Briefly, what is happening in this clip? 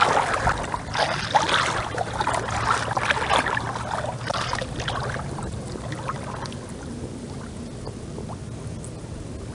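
Shallow water splashing and sloshing as people wade and handle a fishing net, with a few sharper splashes.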